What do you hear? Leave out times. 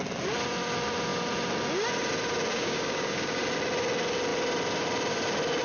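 Stationary motorcycle engine revved hard and loud.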